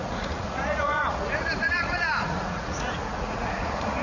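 Distant voices of cricketers shouting on the field, two short bursts of calls about a second in and again midway, over a steady low outdoor background.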